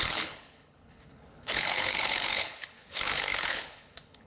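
Small impact wrench run in short bursts, driving an M12 x 1.75 bolt in and out of a rusty, dirt-filled bolt hole in a pinion companion flange to clean the threads. One burst stops about half a second in, two more of about a second each follow, and another starts near the end.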